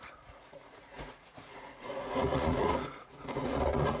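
A heavy wooden timber beam being dragged off a pickup's tailgate, scraping and rumbling in two loud stretches in the second half.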